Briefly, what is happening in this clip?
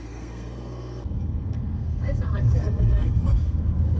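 Steady low rumble of a car driving on a wet road, heard from inside the cabin, with voices and laughter over it.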